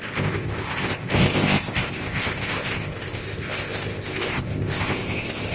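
Thin plastic carrier bag crinkling and rustling as a hand puts picked fruit into it and holds it open, with many small crackles, loudest about one and a half seconds in.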